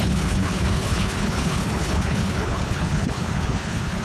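Steady rumble of a car driving, heard from inside the moving car, with no sudden events.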